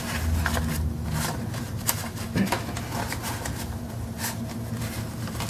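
Paper banknotes handled and flicked through by hand as a stack of cash is counted: soft rustles and crackles of paper, with a few sharper flicks.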